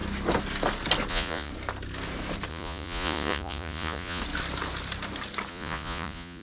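Irregular crackling and rustling of dry leaves, twigs and brush as hunters move through winter woods. A low steady hum fades out about halfway through.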